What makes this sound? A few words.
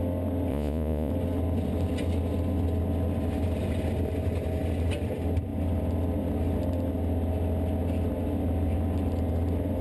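excavator engine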